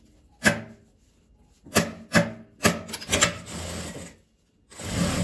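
Fabric and zipper tape being handled on a sewing machine table: two sharp taps about a second apart, then further knocks and stretches of rubbing and sliding as the material is positioned.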